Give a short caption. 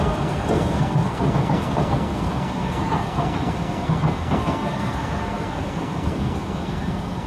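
Kawasaki C151 metro train heard from inside the carriage while running between stations: a steady rumble of wheels on rail with faint drifting motor tones.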